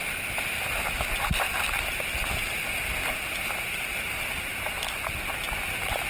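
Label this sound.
surf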